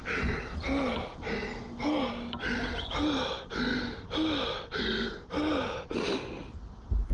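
A cyclist panting hard right after a hard effort, about one breath a second, with rasping breaths in and out and a short hum of voice on each breath out. The breathing eases off near the end.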